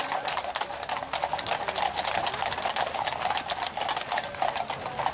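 Hooves of many shod horses walking in column on a paved street, clip-clopping in a dense, irregular clatter.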